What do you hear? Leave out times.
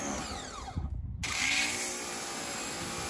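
Hyundai HYB80 electric pressure washer running as its jet is fired onto asphalt, its motor whine starting up several times and sliding down in pitch between starts, with the hiss of the spray. The pump is drawing its water from a jug rather than a tap.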